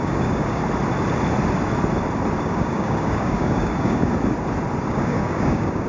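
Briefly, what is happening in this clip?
Steady road noise of a car driving at speed: tyre noise on asphalt and rushing wind, even throughout with no distinct engine note.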